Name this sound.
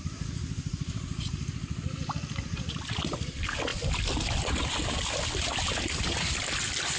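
water splashing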